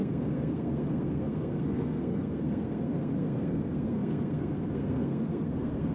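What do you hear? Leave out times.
Steady cabin noise inside a jet airliner in the climb after takeoff: engines and rushing air running at a constant, deep, even level.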